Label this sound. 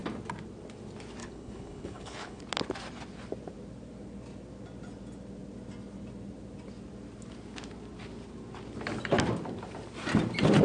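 handling noise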